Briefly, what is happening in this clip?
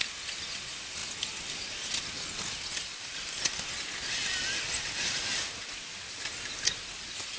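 Steady hiss of outdoor background noise.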